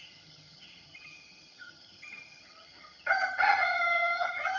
Unnamed Road, Chini, Pahang, Maleisië - dawn lake chini
dawn at lake chini. we stayed in a simple hut hosted by the unforgettable mister Jones.